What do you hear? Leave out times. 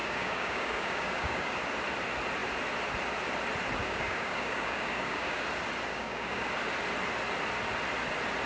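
Electric motor spinning a lightweight straight radial-blade centrifugal cooling fan for a VW Type 1 engine, running in free air without its shroud.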